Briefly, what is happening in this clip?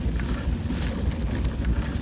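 Wind rumbling steadily over an action camera's microphone on a moving bicycle, with tyre noise on the icy path and scattered small clicks and rattles.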